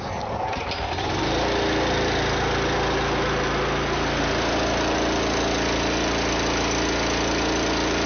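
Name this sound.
pressure washer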